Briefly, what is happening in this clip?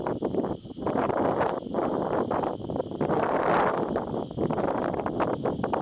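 Wind buffeting the camera microphone in gusts.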